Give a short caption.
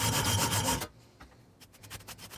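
A hand or workshop tool cutting or rasping at a workpiece in fast continuous strokes, in four spells separated by short pauses. A single sharp click comes just before the first spell.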